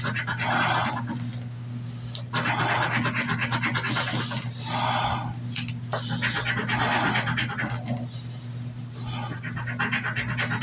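Coin scratching the coating off a scratch-off lottery ticket: faint, quick rubbing strokes in several short runs with brief pauses between them, and a single sharp tick about five and a half seconds in.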